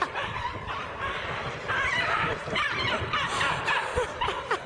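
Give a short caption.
People laughing and snickering, with bits of talk mixed in.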